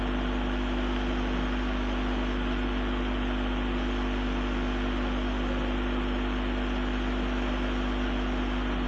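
Steady background hum and hiss: a constant low drone with a few steady tones over an even hiss, with no clicks or other events.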